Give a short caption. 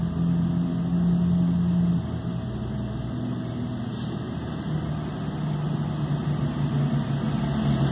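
A steady, low mechanical hum, engine-like, that shifts slightly in pitch.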